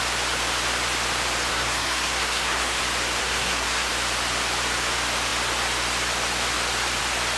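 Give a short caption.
A steady, even hiss with no distinct events.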